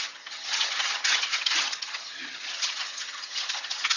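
Christmas wrapping paper crinkling and rustling in irregular bursts as a present is carefully unwrapped by hand.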